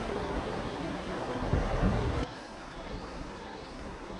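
Wind buffeting the microphone: a rushing noise with heavy low rumbling gusts. About two and a half seconds in it cuts off suddenly to a quieter outdoor hiss with faint high rising notes.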